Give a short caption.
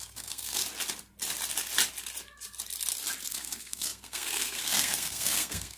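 Thin clear plastic bags crinkling and rustling as the plastic-wrapped flexible legs and parts of a gorilla tripod are handled and unwrapped, in irregular bursts with a few brief pauses.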